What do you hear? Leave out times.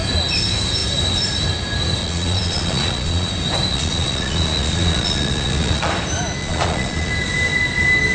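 Freight cars (gondolas and covered hoppers) rolling through a tight curve, their steel wheel flanges squealing against the rail in steady high tones over the low rumble of the wheels.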